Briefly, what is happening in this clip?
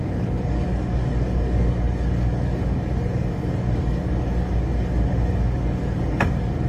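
Steady mechanical hum from a draft beer dispenser while beer fills a bottom-fill cup.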